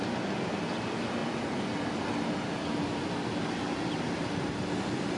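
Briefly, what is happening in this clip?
CTA 'L' rapid-transit train running on the rails, a steady noise throughout.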